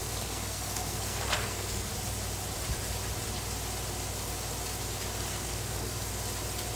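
Ground-beef burger patties and onions sizzling on a Blackstone flat-top griddle: a steady, even hiss, with a single short click about one and a half seconds in.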